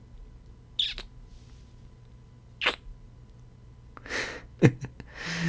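Close-miked kissing: three short wet kiss smacks about a second, three seconds and five seconds in, with breaths between and a soft hummed "mm" near the end.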